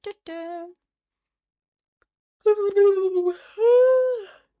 Speech > Solo speech
Follower alert - Made with Clipchamp
Followers want this as a follow sound alert, so... here I am lol